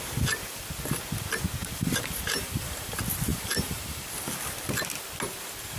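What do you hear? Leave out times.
Irregular light clicks and metal taps from a spark plug wrench and hands working at a chainsaw's cylinder while rope is pushed into the spark plug hole, about a dozen in all.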